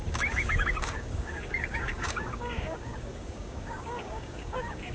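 A flock of snow geese calling: many faint, overlapping honks, thickest in the first two seconds and thinning after, over a low rumble.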